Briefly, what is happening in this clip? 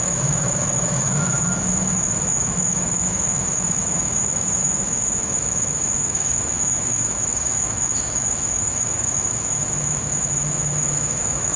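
A steady, high-pitched chorus of crickets trilling without a break, with faint low sounds coming and going underneath.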